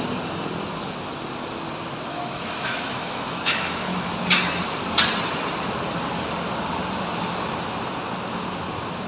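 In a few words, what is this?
ambient noise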